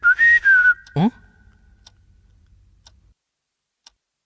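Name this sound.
whistling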